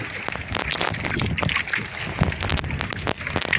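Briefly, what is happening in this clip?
Freshly caught small fish flapping in the wooden hull of an outrigger boat, a dense, irregular crackle of little slaps and taps.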